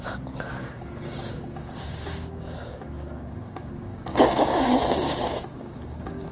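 One long, loud slurp of whole cooked octopus tentacles being sucked into the mouth like noodles, about four seconds in and lasting just over a second.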